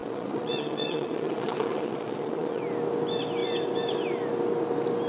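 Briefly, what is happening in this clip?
Birds calling: several quick downward-sliding whistles and three short clusters of repeated chirps. Under them run a steady low hum and an even background hiss.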